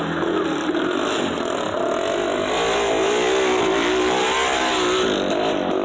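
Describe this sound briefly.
Racing lawn tractor engines running hard, their pitch rising and falling repeatedly as they lap a dirt track.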